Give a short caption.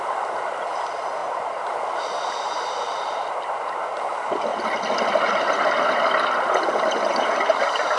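Scuba regulator breathing heard underwater.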